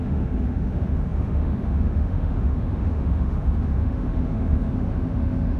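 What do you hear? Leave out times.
Engine and road noise inside a moving road vehicle: a steady low rumble with an engine hum whose pitch drifts slowly up and down.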